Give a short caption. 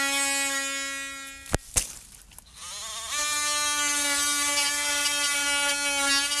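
A cordless DeWalt oscillating multitool buzzes steadily as it cuts rotted wood out of a window sill.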